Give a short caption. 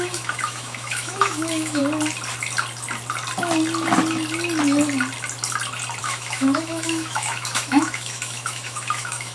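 Water dripping into an aquarium: irregular drips and small splashes, a few of them louder, over a steady low hum.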